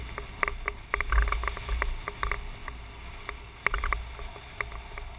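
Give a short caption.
Mountain bike ridden fast down a rough dirt and gravel trail, heard from a camera on the rider: wind rumbling on the microphone.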